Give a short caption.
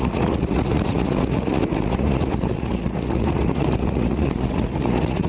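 Wind rushing over the microphone at motorway speed, over the steady running note of the Triumph Tiger Sport 660's three-cylinder engine at a constant cruise.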